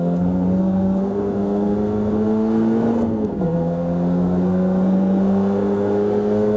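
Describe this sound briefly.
Renault Clio RS four-cylinder engine heard from inside the cabin, pulling hard on track.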